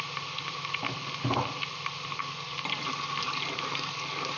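Chopped onion, ginger-garlic paste and curry leaves frying in hot oil in a steel pot, a steady sizzle full of small crackles and pops. A spoon is stirring, with one louder knock about one and a half seconds in.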